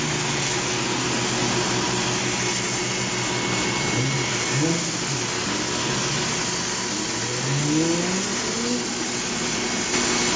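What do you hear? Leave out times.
Hose-fed HVLP spray gun running, a steady rush of air as rubber dip is sprayed, with the faint hum of its air supply underneath.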